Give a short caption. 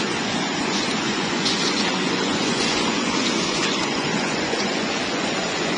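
Steady rush of a river's flowing water, swollen after rain, with faint rustling of grass and reeds being pushed through.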